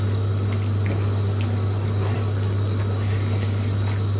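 Thick mince, tomato and kidney bean sauce simmering in a frying pan while it is stirred with a silicone spatula: soft bubbling and faint small clicks of the spatula. A steady low hum runs underneath throughout.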